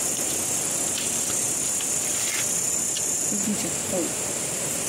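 Insects chirring steadily in a high-pitched continuous hum, easing slightly a little past halfway, with a faint voice heard briefly.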